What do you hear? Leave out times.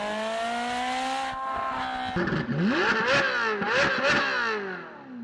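Ferrari 458 Italia's high-revving oversquare V8 accelerating with a steadily rising pitch. After a cut.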